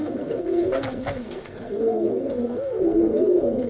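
Several domestic pigeons cooing at once, their low, rolling coos overlapping.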